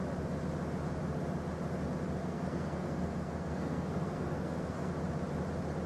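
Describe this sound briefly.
Scania N230UD double-decker bus's five-cylinder diesel engine running hard at a steady speed, with road and body noise, heard inside the passenger saloon. The engine note holds steady.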